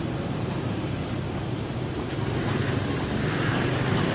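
Embraer Legacy 600 business jet on landing approach: a steady rumble of its twin turbofan engines that grows slightly louder, with more hiss in the second half.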